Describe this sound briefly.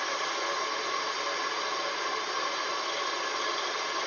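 Wood lathe spinning an epoxy-resin bowl.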